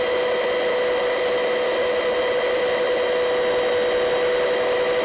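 Helicopter in flight heard from on board: a steady rushing drone of engine and rotor, with a constant whine running over it.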